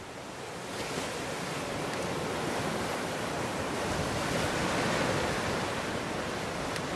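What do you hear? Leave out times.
Sea surf washing in on a shore.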